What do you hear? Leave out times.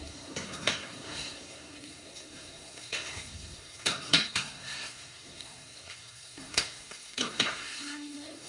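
Potato cubes frying in hot duck fat in a cast iron skillet, a steady sizzle, with a metal spatula scraping and clacking against the pan as they are stirred.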